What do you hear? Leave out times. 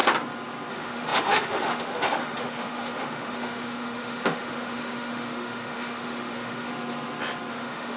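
Wire-feed welder tack-welding steel flat bar.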